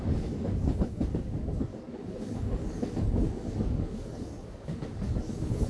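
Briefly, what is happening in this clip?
Mumbai suburban local electric train running between stations, heard from inside the coach: a steady rumble with the wheels clattering over rail joints.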